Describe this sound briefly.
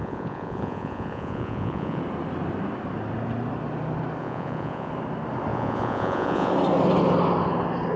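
Road traffic passing by.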